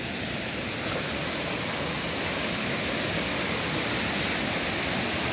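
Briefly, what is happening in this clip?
Waterfall rushing: a steady wash of falling water with no break, growing slightly louder.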